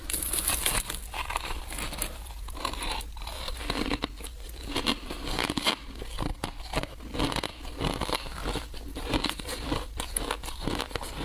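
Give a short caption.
Close-miked crunching and chewing of mouthfuls of shaved ice, a dense crackle of small bites, with a metal spoon scooping through the ice in a metal tray.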